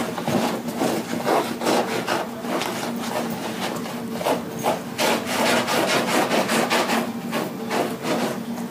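A puggle scraping and rubbing at a blanket on carpet as it tries to bury its bone: rough rubbing strokes, a few a second, easing off near the end.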